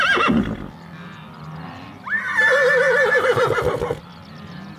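Zebra calling with a horse-like whinny: a short call right at the start, then a longer call of about two seconds with a quavering pitch.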